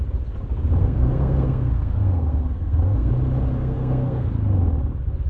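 Honda PCX scooter's single-cylinder engine running under way, its note rising and falling a few times as the throttle opens and eases.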